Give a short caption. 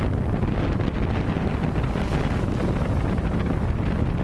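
Steady rush of wind on the microphone of a camera carried on a flying drone, mixed with the buzz of its propellers.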